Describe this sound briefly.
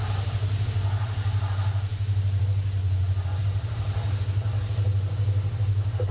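Diesel locomotive of a goods train approaching along the track with a steady low engine drone.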